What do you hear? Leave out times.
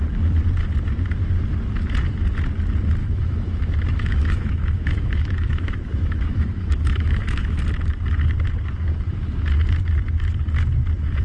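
Wind buffeting the microphone of a camera on a moving bicycle, a steady low rumble mixed with rolling tyre and road noise, with a few light clicks or rattles.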